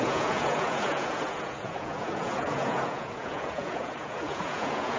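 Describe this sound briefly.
Ocean surf breaking and washing up a beach.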